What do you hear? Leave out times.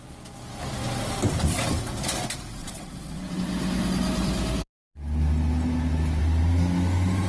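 Peterbilt 320 garbage truck's diesel engine idling steadily while its Amrep automated side-loader arm lifts and dumps recycling carts, with scattered knocks of the cart and lid.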